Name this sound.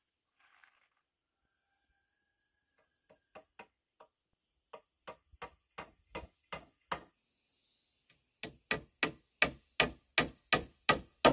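hammer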